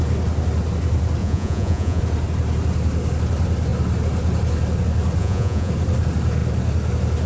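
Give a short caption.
Speedboat engine running steadily at cruising speed, a constant low drone, with the rushing hiss of water from the boat's wake.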